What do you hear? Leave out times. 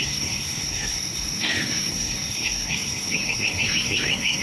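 Outdoor wildlife ambience.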